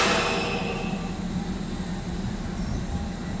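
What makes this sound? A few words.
train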